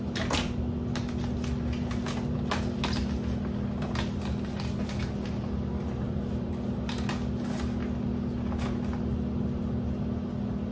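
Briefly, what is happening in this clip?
Light clicks and taps of clear plastic clamshell berry containers being opened and handled, with blueberries tipped into a plastic container, over a steady low hum.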